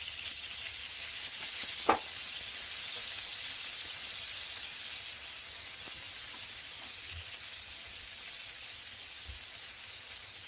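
Diced tomatoes sizzling in hot oil with fried onion and garlic in a small non-stick frying pan as they are stirred with wooden chopsticks. The sizzle is loudest just after they go in, then settles to a steady hiss, with a single click about two seconds in, and cuts off suddenly near the end.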